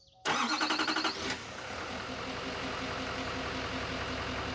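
A vehicle engine: a loud, rapidly pulsing burst starts about half a second in and lasts about a second, then settles into a steady idle.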